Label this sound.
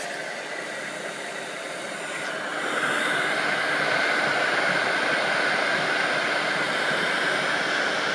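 hot-air blower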